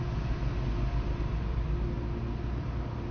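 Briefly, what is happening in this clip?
A steady mechanical hum over a low rumble.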